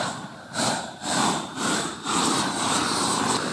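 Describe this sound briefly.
Propane blowtorch with a long lance, fed from a gas bottle, lit and burning.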